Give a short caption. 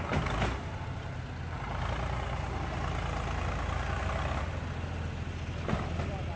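Eicher 485 tractor's diesel engine running hard under load as it strains to pull a heavily loaded brick trolley, front end rearing up.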